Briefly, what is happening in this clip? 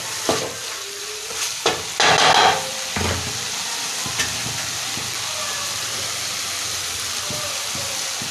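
Wooden spatula stirring and scraping minced chicken in a metal pan, with the pan's frying sizzle under it.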